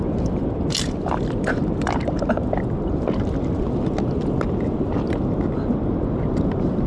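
Steady wind and sea noise on the microphone, with scattered short clicks and taps; the sharpest comes about a second in.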